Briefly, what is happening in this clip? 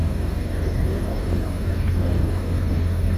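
Heavy dump truck's diesel engine running steadily as the raised bed tips out a load of dirt, a constant low drone.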